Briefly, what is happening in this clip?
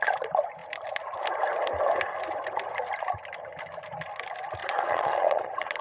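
Muffled water sloshing and gurgling, heard underwater through a camera's dive housing, with many small scattered clicks.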